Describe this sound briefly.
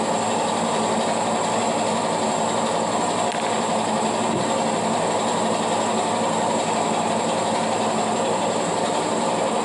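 Paint shaker machine running with a steady rattling rumble while it mixes a can of tinted paint.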